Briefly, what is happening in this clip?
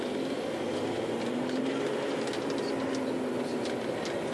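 Cabin noise of a moving Audi A4 Avant TDI: tyre and turbodiesel engine noise, with small clicks and rattles throughout.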